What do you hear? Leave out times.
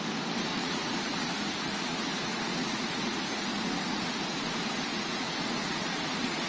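Heavy rain falling steadily in a thunderstorm, a dense even hiss, with gusts of wind swelling up a few times.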